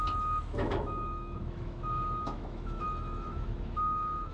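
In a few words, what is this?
skid steer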